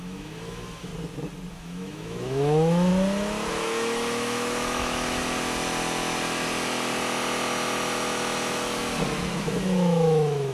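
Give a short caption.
A 2003 Nissan 350Z's 3.5-litre V6 revved over and over, the revs climbing and falling back.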